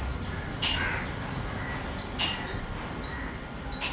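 High, thin bird chirps repeated about four times a second, with a sharper, louder call about every second and a half, over a low steady background rumble.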